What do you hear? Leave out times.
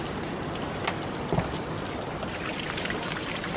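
Footsteps and trekking-pole tips clicking and tapping on a rocky trail, as a few sharp scattered clicks over a steady hiss.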